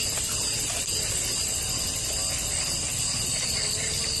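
Insect chorus of high-pitched, rapidly pulsing trills, steady throughout, with one short click about a second in.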